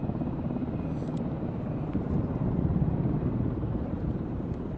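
Steady low rumble of a jet aircraft engine running, growing a little louder in the middle.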